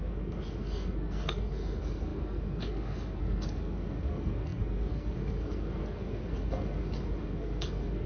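A person chewing food, with a few sharp clicks scattered through, over a steady low hum.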